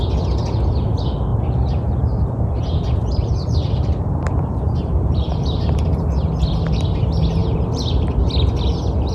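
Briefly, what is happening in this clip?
Small birds chirping in a quick, continuous run of short high calls over a steady low rumble.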